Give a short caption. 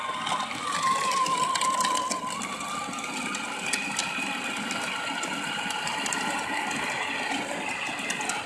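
Battery-powered ride-on toy quad's electric motor and gearbox whining steadily as it drives, its plastic wheels rumbling on asphalt.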